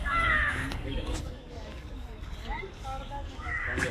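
A crow cawing, once just after the start and again near the end, over background chatter of people's voices.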